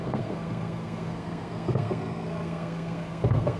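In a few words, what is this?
fireworks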